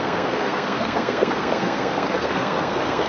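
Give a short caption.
Small rocky forest stream running steadily, its water splashing over stones and down a low cascade.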